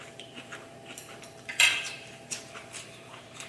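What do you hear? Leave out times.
A fork and chopsticks clicking and scraping on ceramic plates during a meal, in scattered small taps.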